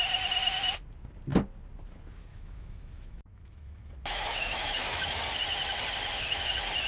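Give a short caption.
Cordless drill spinning a flex hone (ball hone) in the glazed cylinder liners of an Isuzu 4BD2T diesel block, putting the cross-hatch back in the bores.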